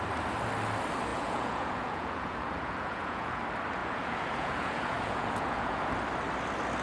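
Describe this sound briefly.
Steady café background noise: an even hum and hiss with no distinct sounds standing out.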